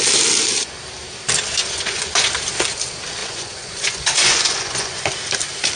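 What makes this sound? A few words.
scraping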